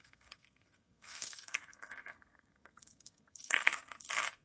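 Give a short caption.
Hard plastic surprise eggs and small toys being handled and opened over a plastic bucket: irregular clicks, snaps and rattling clatter, in bursts with short pauses.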